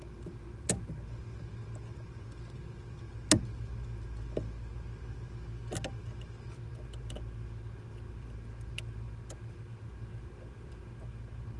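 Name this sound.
pliers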